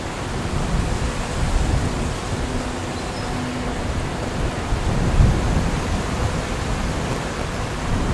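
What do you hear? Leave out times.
Diesel-electric VL-class locomotive hauling a freight train, approaching at a distance.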